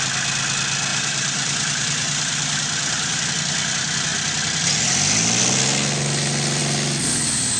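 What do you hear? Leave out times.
Leopard 2 tank's V12 twin-turbo diesel running after start-up.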